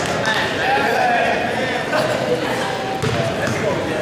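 Background voices in a gymnasium, with a basketball thumping on the hardwood court a few times; the sharpest thump comes a little past three seconds in.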